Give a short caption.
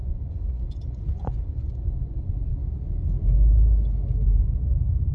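Volkswagen Beetle rolling slowly, heard from inside the cabin: a steady low rumble of engine and tyres, with a few light clicks and rattles scattered through it.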